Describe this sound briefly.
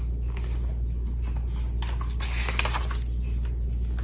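Pages of a paperback children's book being turned and handled.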